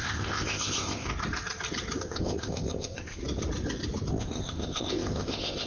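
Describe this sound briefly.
Diesel locomotive engine chugging under power, with a thin high turbocharger whine that slowly climbs in pitch, over the running noise of the moving train.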